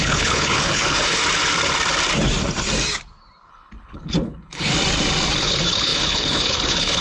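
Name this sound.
drill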